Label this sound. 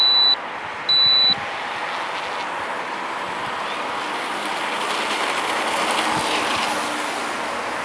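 RC airplane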